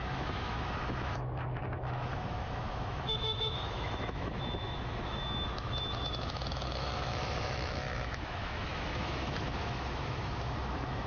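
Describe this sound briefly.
Motorcycle engine running steadily through city traffic, with road noise.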